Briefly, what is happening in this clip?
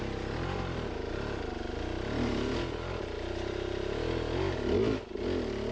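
Enduro dirt bike engine under hard riding, revving up and down repeatedly with brief throttle-offs. Scattered knocks and clatter come from the bike working over rough, rocky ground.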